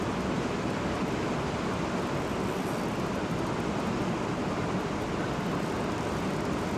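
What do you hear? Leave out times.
Steady rush of water from the river dam, an even roar with no change.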